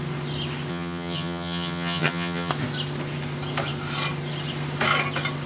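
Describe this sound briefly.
A cloth rag wiping and rubbing inside a microwave oven, with a few light clicks and knocks.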